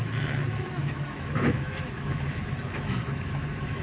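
Steady engine drone and road noise heard inside the cabin of a moving vehicle.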